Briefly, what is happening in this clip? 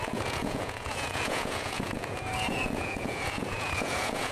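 Fireworks and firecrackers going off in a rapid, continuous string of bangs and crackles, with several falling whistles running over them.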